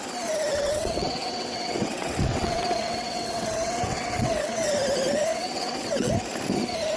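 Cordless drill running steadily as it stirs thick grain groundbait in a bucket: a motor whine that wavers in pitch with the load, over the noise of the churning mix. The whine dips briefly a couple of times near the end.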